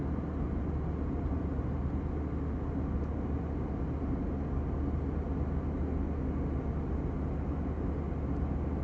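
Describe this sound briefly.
Steady drone of an airliner in flight as heard inside the passenger cabin: engine and airflow noise, low and even, with no change throughout.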